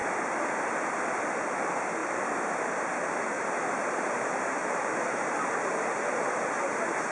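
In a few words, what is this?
waterfall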